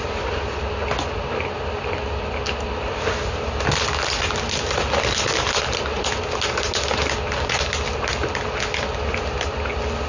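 Clear plastic sandwich wrapper crinkling as it is handled, pulled open and the sandwich slid out. A few faint clicks at first, then dense crinkling from about three and a half seconds in that thins out near the end.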